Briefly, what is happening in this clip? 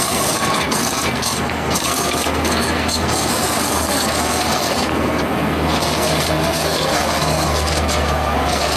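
Steady rushing noise of riding a bicycle on a paved path: wind buffeting the microphone mixed with tyres rolling on asphalt.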